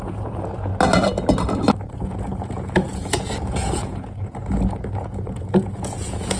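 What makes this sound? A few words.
boiling pot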